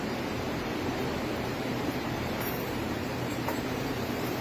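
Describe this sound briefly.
Steady hum and hiss of milking-parlour machinery running, with a low hum underneath.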